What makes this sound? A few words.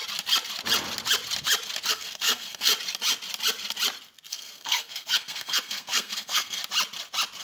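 hacksaw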